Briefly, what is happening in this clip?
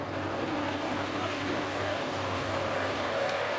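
Steady drone of a heavy truck's engine and road noise heard inside the cab at motorway speed.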